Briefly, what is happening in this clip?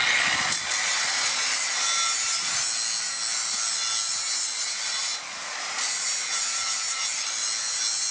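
Hand-held grinder grinding the rust off a metal frame down to bare metal, making a ground spot for a plasma cutter's clamp.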